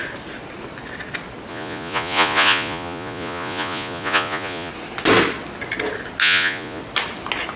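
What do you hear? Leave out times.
Sharp, irregular clicks and clacks of an AR-15 rifle's metal and polymer parts being handled and fitted back together, with a few louder knocks.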